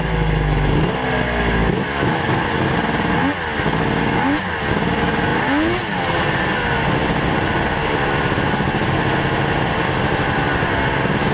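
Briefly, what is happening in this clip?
Ski-Doo Mach Z snowmobile's two-stroke engine, with home-ported cylinders, running loud.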